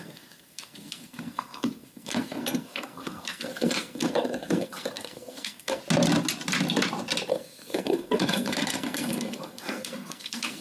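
A French bulldog's claws clicking and scrabbling on a hardwood floor as it scurries and turns about, a rapid, irregular patter that is busiest in the middle.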